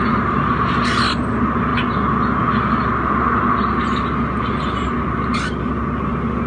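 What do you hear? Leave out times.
Bird calls from a video of birds feeding, played through computer speakers over a steady hiss.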